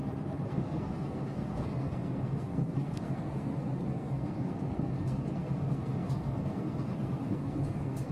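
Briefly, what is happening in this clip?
A KiHa 54 diesel railcar running along the line, heard from inside the cabin: a steady low rumble from the engine and the wheels on the rails, with about five sharp clicks at intervals.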